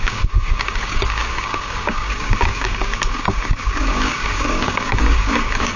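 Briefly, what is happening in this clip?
Dirt bike engine revving up and down as the rider works the throttle over a rough trail, with frequent knocks and rattles from the bike bouncing over bumps.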